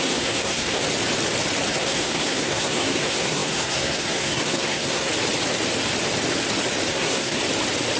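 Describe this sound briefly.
Running water rushing steadily, an even, bright hiss that does not change.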